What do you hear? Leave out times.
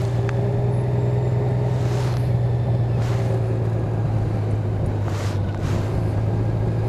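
Honda Gold Wing's flat-six engine running steadily at low revs, a constant low engine note, as the motorcycle rolls slowly.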